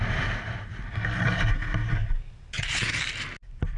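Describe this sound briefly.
A board sliding and turning through deep powder snow, with wind rushing over the camera microphone in waves.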